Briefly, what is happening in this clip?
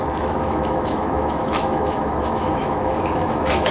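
Close-miked eating: wet chewing and mouth sounds with scattered sharp clicks, over a steady background hum.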